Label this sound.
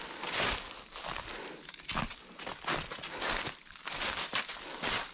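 footsteps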